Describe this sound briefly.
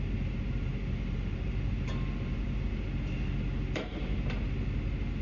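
Steady low mechanical hum with a few sharp metallic clinks and knocks from hand tools on engine parts.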